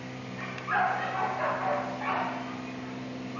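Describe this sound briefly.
A dog yipping and barking in three bursts of short cries, over a steady low hum.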